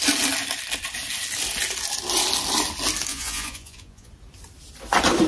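Packaging crinkling and rustling as a reed diffuser and its reed sticks are unwrapped from a cardboard tube: a short knock at the start, a crackling spell of about four seconds, and a second shorter burst near the end.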